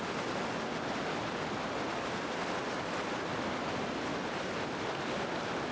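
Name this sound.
river water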